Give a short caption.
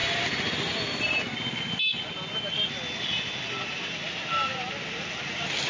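Busy town street traffic: motorbikes and other vehicles running past with horns tooting now and then, mixed with voices of people nearby.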